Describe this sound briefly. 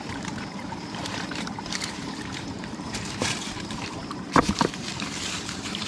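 Water trickling and sloshing.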